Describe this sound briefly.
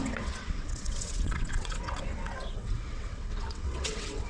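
Water dripping and splashing as a metal ladle scoops soaked rice out of a bowl of water and tips it into a pot of tomato broth.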